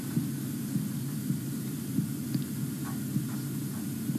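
Steady low background hum of the room, with a few faint ticks a little past halfway.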